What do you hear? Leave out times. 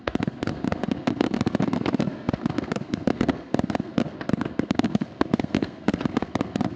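Aerial fireworks going off in a dense, rapid barrage of bangs and crackles.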